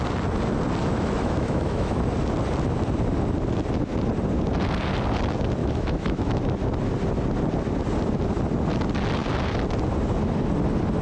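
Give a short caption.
Heavy wind rushing over the microphone of a sport motorcycle ridden at highway speed, with the engine running steadily underneath.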